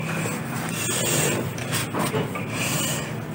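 Hands handling a Massive GTX 122 car subwoofer, turning it over and sliding it on cardboard: rubbing and scraping with a few small knocks.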